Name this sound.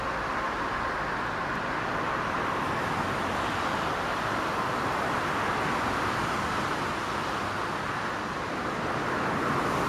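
engine noise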